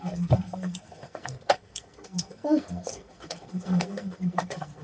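Children chewing crunchy ring-shaped puffed snacks close to the microphone: a run of small, irregular crackly clicks. A low hum comes and goes underneath.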